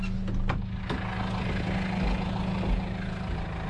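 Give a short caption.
A diesel tractor engine idling steadily.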